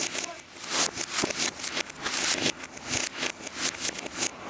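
A ground firework's spark fountain crackling and hissing, played backwards. A dense run of crackles rises and falls in quick uneven swells.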